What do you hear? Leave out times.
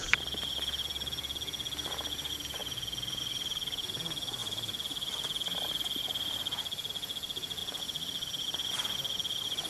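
Forest insects trilling steadily: a high, finely pulsing buzz.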